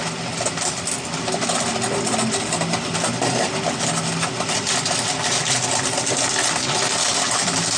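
Paper and tape wrapping of a parcel being worked open by hand: faint, irregular crinkling, clicks and small tearing sounds.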